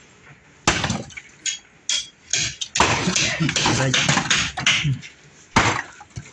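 An axe chopping firewood: three sharp blows into a log, roughly two seconds apart.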